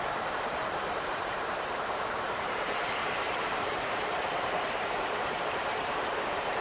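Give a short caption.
Fortschritt E303 self-propelled mower running under load while it cuts tall grass and clover: a steady engine drone mixed with the clatter of the reciprocating cutterbar knife.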